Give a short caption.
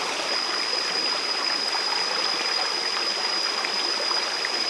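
Steady wash of stream water running over rocks.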